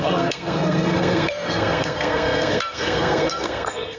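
Hand hammer striking a chisel or punch on a cracked six-cylinder Hino truck cylinder head during a pinning crack repair: sharp metallic blows roughly once a second, four hard ones with lighter taps between, over a steady low hum.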